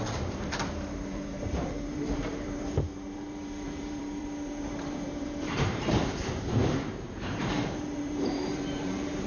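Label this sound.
machine hum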